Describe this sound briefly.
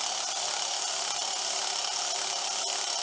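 Valve spring compressor's threaded bolt being turned down by a tool to compress a valve spring in the cylinder head: a steady, unbroken mechanical noise.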